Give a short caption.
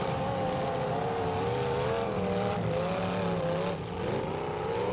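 Several demolition derby cars racing hard on a dirt track, their engines revving up and down in a shifting chorus, with occasional knocks.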